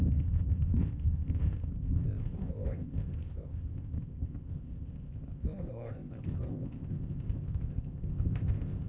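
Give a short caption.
Car cabin noise while driving on a gravel dirt track: a steady low rumble of engine and tyres, with frequent small ticks and crunches from stones under the tyres.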